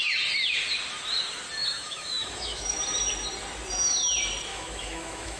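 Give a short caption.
Birds calling.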